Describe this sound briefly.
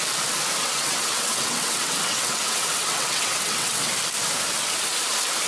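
Heavy rain falling steadily.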